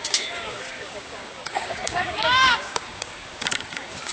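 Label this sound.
crowd voices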